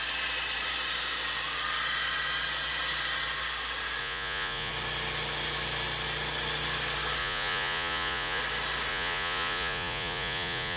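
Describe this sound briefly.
A few clicks.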